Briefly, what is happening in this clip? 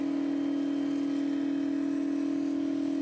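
Custom V16 twin-turbo engine in a Mack cab-over truck held at high, steady revs during a burnout, the rear tyres spinning.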